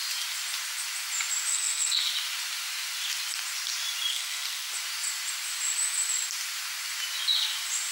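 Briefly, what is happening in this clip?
Birds chirping in scattered short, high calls and quick falling notes over a steady hiss, with no low sound at all.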